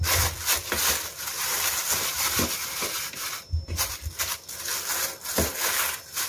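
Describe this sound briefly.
Thin plastic bag crinkling and rustling in irregular bursts as hands press and smooth it down over dough in a plastic bowl.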